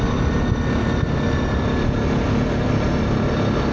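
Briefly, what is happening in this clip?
ATV engine running steadily while the quad cruises along at road speed.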